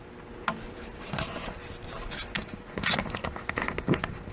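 Scattered light clicks, knocks and handling noises, a few in the space of a few seconds, as the camera is taken off its mount to be hand-held.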